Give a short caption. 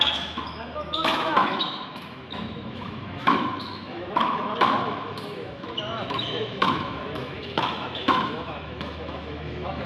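A frontón rally.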